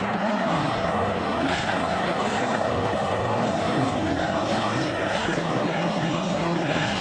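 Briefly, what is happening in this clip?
Eurocopter EC225 Super Puma helicopter passing low and close, its main rotor beating over the whine of its twin turboshaft engines.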